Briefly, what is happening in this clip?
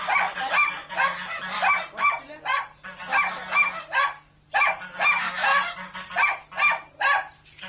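Domestic geese honking over and over, short calls in quick runs with brief pauses between.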